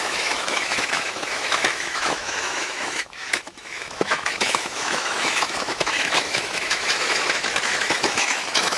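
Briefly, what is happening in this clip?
Cross-country skis sliding and scraping over hard crust snow, with many small clicks from the skis and poles, close to the microphone.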